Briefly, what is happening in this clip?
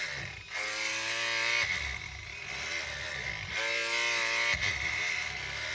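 Small electric motor of a miniature carpet-cleaning machine running as it is pushed back and forth over a soapy rug, its whine repeatedly rising and falling in pitch as the load changes.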